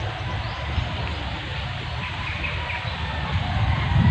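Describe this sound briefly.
Rural outdoor ambience.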